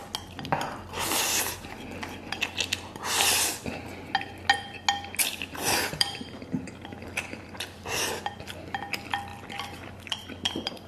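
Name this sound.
noodle slurping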